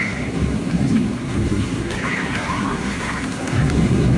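Steady rain falling on wet pavement over a low rumble that swells near the end, with faint children's shouts just at the start and again in the middle.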